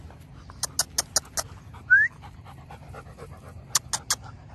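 A dog gives one short rising whine, the loudest sound, between two runs of sharp clicks: about five quick ones, then three more.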